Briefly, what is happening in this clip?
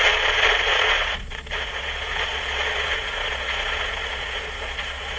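Siemens Trabant RC 601 portable cassette recorder playing a tape through its small built-in speaker, a thin, hissy sound that starts suddenly and slowly fades. It is a playback test with a longer replacement drive belt fitted, which runs at a steady speed without wow and flutter.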